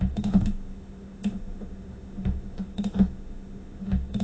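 Computer mouse and keyboard clicks in small quick groups, about once a second, as mesh vertices are clicked and selected one at a time.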